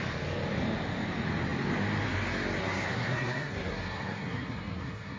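Motorcycle engines running as a group of motorcycles moves off, the sound easing a little near the end.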